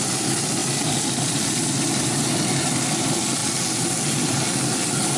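Traeger pellet grill running, a steady whirring hum with hiss from its fan.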